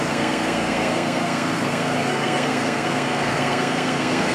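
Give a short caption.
Small gasoline engine of a portable generator running at a steady speed.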